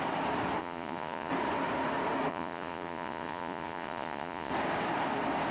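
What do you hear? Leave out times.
SMRT C151 metro train running at a steady speed, heard inside the car: constant wheel-on-rail noise with a high traction-motor whine held at one pitch.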